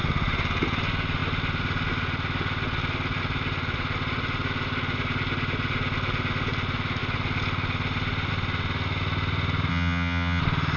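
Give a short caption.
Cub Cadet XT1 lawn tractor engine running steadily while plowing snow with a front blade.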